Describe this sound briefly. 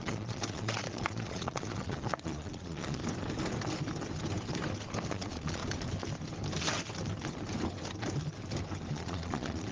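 Electric bike riding over rough dirt ground: a steady low hum and rumble from the bike and its tyres, broken by frequent rattles and knocks as it jolts over the bumps.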